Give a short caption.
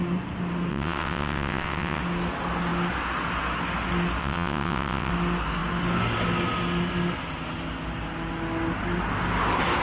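City street traffic, with cars passing.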